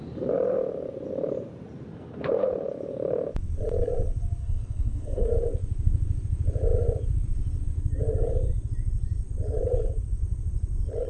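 Bare-throated tiger-heron calling: a series of low calls, uneven at first, then a steady run of six about a second and a half apart. From about three and a half seconds in, a low background rumble runs under the calls.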